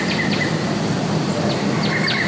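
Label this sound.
bird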